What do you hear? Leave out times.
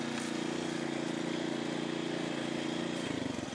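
Honda Foreman ATV's single-cylinder four-stroke engine running.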